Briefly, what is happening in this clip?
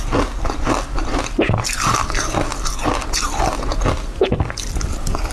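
Close-miked crunching and chewing as spoonfuls of crisp white chunks dusted with green powder are bitten and eaten, a dense run of crisp crunches throughout.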